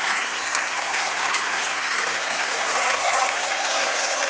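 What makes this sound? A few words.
applause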